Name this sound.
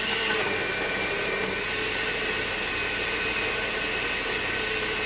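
blender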